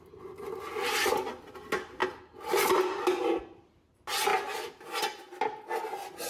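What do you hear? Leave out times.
The Philips Airfryer XXL's pan and its removable plastic insert being handled and wiped with a cloth: rubbing and scraping, with a few sharp knocks.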